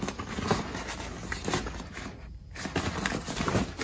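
Deflated vinyl inflatable pool rustling and crinkling as it is unfolded and handled, in irregular scrapes and soft knocks, with a brief lull about two and a half seconds in.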